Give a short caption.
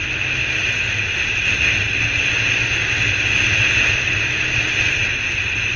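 Honda CBR125 motorcycle riding along at road speed: a steady rush of wind over the microphone with the small single-cylinder engine running underneath.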